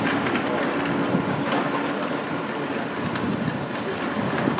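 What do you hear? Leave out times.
Transport for Wales Class 197 diesel multiple unit running slowly over pointwork, its diesel engines humming under irregular wheel clicks and clatter over the rail joints and crossings.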